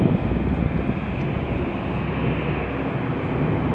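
Steady low rumble of background noise, with no distinct strikes or scrapes standing out.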